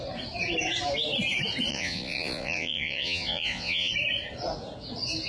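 Several caged red-whiskered bulbuls singing at once, a dense, unbroken run of chirping phrases, over a low murmur of voices.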